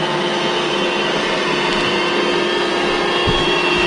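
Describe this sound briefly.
iRobot Roomba j7 robot vacuum running: a steady motor hum and whir with a constant tone.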